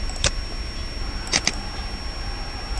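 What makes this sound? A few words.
computer mouse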